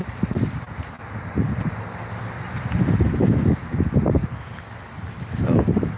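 Wind buffeting a phone microphone outdoors, a gusty low rumble that swells and fades.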